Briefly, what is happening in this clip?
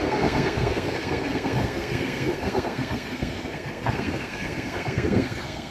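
A long passenger train passing.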